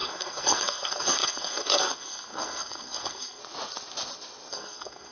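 Footsteps crunching through snow, an uneven run of crunches with one sharper crack about two seconds in.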